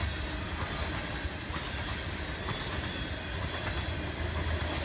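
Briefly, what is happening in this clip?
Loaded coal hopper cars of a freight train rolling past at close range: a steady low rumble with the regular clickety-clack of wheels over the rail joints.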